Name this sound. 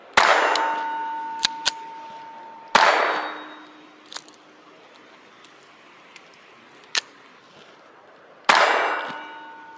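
gunshot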